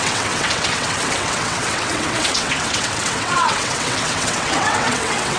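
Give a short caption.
Steady monsoon rain falling on foliage and the ground, with scattered sharper drips standing out now and then.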